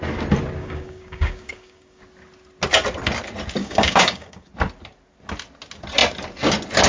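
Handling noise: a series of knocks, clatters and scrapes as hard objects are moved about. A faint steady hum runs under it and stops about two and a half seconds in.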